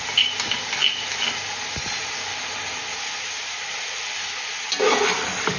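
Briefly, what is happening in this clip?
Chicken pieces sizzling in hot oil in an aluminium pot, with ginger-garlic paste, chopped coriander and green chillies just added.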